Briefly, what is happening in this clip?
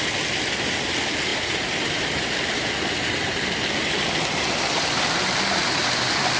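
Small waterfall pouring down a rock face and splashing onto the stones below: a steady, loud rush of falling water heard close up.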